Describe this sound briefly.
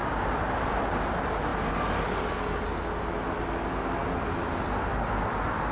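Steady city street traffic.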